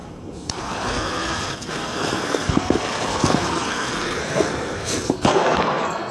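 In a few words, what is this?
firework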